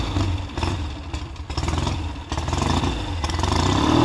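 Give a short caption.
1969 Triumph T120's 650cc parallel-twin engine pulling away and being ridden.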